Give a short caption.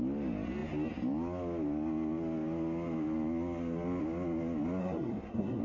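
Enduro dirt bike engine running under way, the throttle rising and falling constantly.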